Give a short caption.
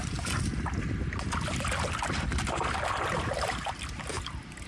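Dogs splashing and wading in a water-filled plastic stock tank.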